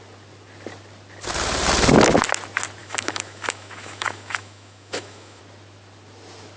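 Handling noise on a phone's microphone: a loud rustle about one and a half seconds in, then a scatter of sharp clicks and knocks over the next few seconds, with a faint low hum underneath.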